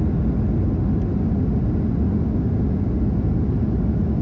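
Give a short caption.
Boeing 737 MAX 8's CFM LEAP-1B engines and landing-gear rumble heard from inside the cabin during the landing rollout.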